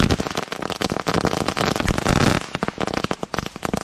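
Ground firework from a fireworks finale spraying sparks: a dense hiss of rapid crackles and pops, thinning to scattered crackles about two and a half seconds in as it burns out.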